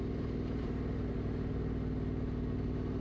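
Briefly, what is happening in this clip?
Yamaha Ténéré 700's parallel-twin engine running steadily at speed, with wind and road noise.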